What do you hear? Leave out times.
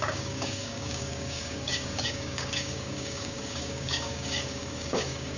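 Radicchio, pine nuts and raisins sizzling in hot olive oil in a metal frying pan, with repeated clicks and scrapes of stirring against the pan.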